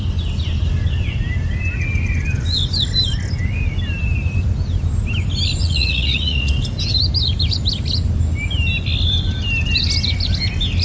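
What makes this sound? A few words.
bird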